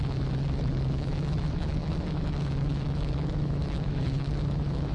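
A small quadcopter drone's propellers and motors humming steadily, with rushing, rumbling wind noise on the microphone.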